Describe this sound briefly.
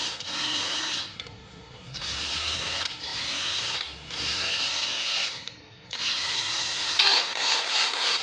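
National EZ6230 cordless drill-driver run unloaded in repeated short trigger pulls, about eight.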